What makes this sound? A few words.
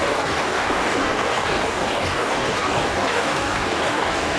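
aquarium water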